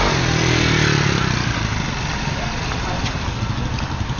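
A motorcycle engine running close by, its pitch sinking slightly over the first second or so as it passes, then a steady low engine rumble.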